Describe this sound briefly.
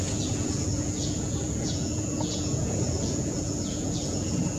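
Outdoor wildlife ambience.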